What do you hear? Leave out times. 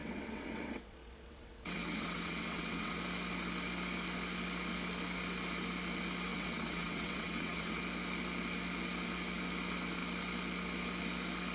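Hydro-Tek SC Series pressure washer running steadily: a low engine and pump hum under a strong high hiss.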